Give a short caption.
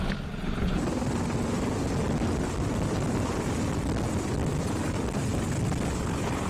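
Sikorsky CH-53 heavy-lift helicopter hovering low overhead, its rotor downwash buffeting the microphone in gusts over the heavy noise of the rotors and engines.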